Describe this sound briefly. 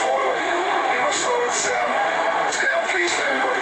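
A man speaking in a televised interview, played back through the video, over steady background noise.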